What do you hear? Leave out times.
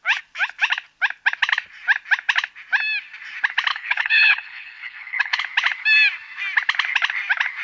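Birds calling.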